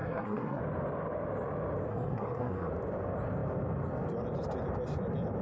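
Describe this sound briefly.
Steady low rumble of background noise at an even level, with faint indistinct speech at moments.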